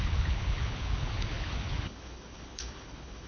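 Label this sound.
wind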